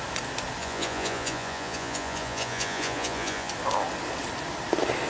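Haircutting shears snipping wet hair over a comb in a quick, even run of crisp clicks, about four to five snips a second, thinning out to a few scattered snips in the second half.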